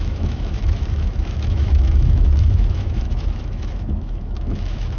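A car driving on a wet road, heard from inside the cabin: a steady low road rumble with a faint tyre hiss, swelling briefly about two seconds in.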